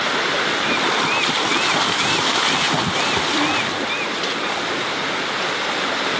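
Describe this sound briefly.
Shallow river current rushing steadily over gravel.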